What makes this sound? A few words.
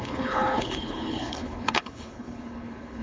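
traffic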